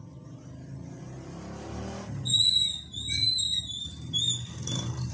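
A motor vehicle's engine running low and steady, growing louder about halfway through, with several short high-pitched chirps over it.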